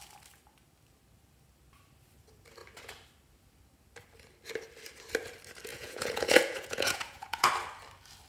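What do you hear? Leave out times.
Foam beads and small plastic pieces being handled and poured into a glass baking dish, heard as a series of rustling, crinkling bursts with short pauses between them.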